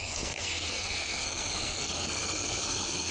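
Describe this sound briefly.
Radio-controlled truck's electric drivetrain whirring as it drives in snow.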